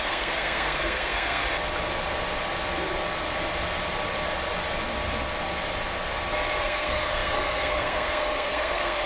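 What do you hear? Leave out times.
Creality Ender 3 V2 3D printer mid-print, its cooling fans giving a steady hiss.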